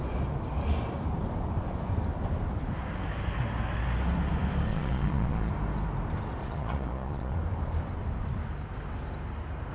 Berlin: Vermessungspunkt Friedelstraße / Maybachufer - Klangvermessung Kreuzkölln ::: 29.03.2011 ::: 10:09